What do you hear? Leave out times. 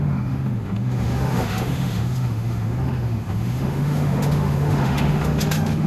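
Truck engine heard from inside the cab, its revs rising and falling again and again as the truck is spun in doughnuts on snow.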